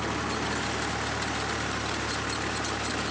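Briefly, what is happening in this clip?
Farm tractor's diesel engine running steadily under load while it drives a PTO-powered implement through wheat stubble, heard from the driver's seat, with the implement's working noise mixed in.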